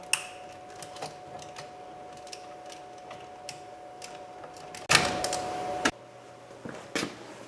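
Plastic clicks and small rattles as the wiring harness connectors are unlatched and pulled off the power window switch pack of a Lincoln Town Car door panel. About four and a half seconds in, a louder scraping rasp lasts about a second and stops suddenly, over a faint steady hum.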